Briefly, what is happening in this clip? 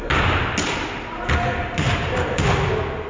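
Basketballs bouncing on a hardwood gym floor: about six sharp, unevenly spaced bounces, each ringing briefly in the big hall.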